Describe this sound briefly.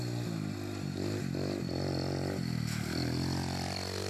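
Honda TRX90EX youth ATV's small single-cylinder four-stroke engine running, its pitch rising and falling again and again as the throttle is opened and closed.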